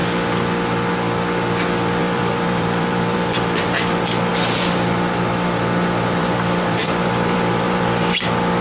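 A few short scrapes and clicks of a utility knife blade working along a vinyl window frame's nail fin, over a steady low hum.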